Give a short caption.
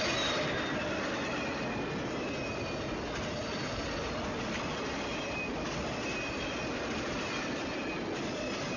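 Freight train passing close by: steady rumble and clatter of wheels on the rails, with thin high squealing from the wheels.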